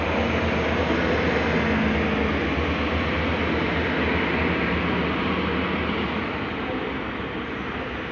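Red two-car diesel multiple unit (Alstom Coradia LINT) running along the platform track, its diesel engines giving a steady low drone under rail and running noise. The sound slowly fades over the last few seconds.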